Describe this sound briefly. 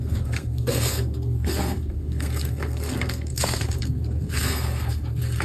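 Fingers crumbling and sifting gym chalk powder: soft gritty crunches and rustles at irregular intervals, over a steady low hum.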